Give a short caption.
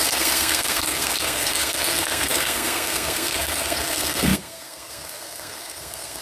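Potato patties (aloo tikki) shallow-frying in oil in a nonstick pan: a steady sizzle with scattered crackles and pops.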